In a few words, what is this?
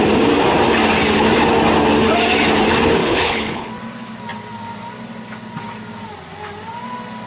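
forestry machine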